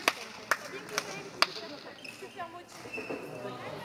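Badminton rackets hitting a shuttlecock in a fast doubles exchange: four sharp hits, about one every half-second, in the first second and a half.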